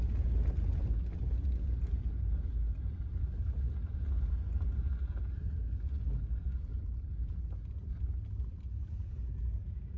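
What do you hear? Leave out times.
Steady low rumble of a Toyota driving over a sandy dirt road, heard from inside the cab: tyre and road noise with the engine running underneath.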